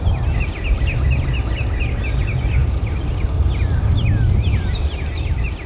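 Small birds chirping: many short, quick, high chirps, several a second, some sliding downward. A steady low rumble runs underneath.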